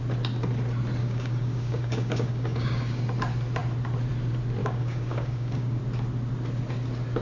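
Scattered small clicks and ticks as fuel line quick-connect fittings are handled and pushed onto the metal outlet tubes of a fuel pump and sending unit module, over a steady low hum.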